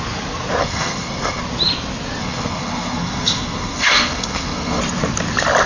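A pug nosing a ball along paving: scattered scuffs and knocks over a steady hiss. The loudest is a single sharp sound about three and a half seconds in, and a flurry of scuffling comes near the end.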